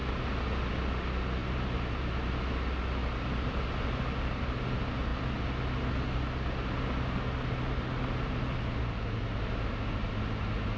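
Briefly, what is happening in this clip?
Cessna 152's four-cylinder Lycoming O-235 engine and propeller in cruise flight, heard inside the cockpit as a steady, loud drone.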